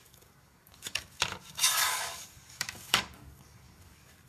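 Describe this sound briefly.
Paintbrush working on canvas: faint light scratching and tapping strokes.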